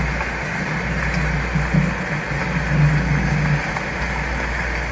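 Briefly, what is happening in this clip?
Meditation soundscape: a steady rushing, water-like noise over a low hum that pulses in a slow, regular beat, with faint low tones rising out of it now and then.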